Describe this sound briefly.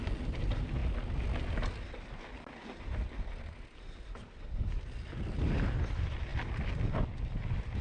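Wind buffeting the microphone on a moving bicycle.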